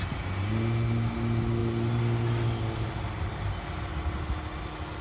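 John Deere motor grader's diesel engine running under load as it grades dirt: a steady drone, with a stronger pitched hum that comes in about a second in and fades out after about three seconds.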